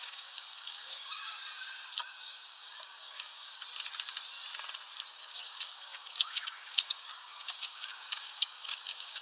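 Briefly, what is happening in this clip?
Great tit bathing in a shallow plastic tub of water, splashing and fluttering its wings in short bouts, with water drops pattering and ticking.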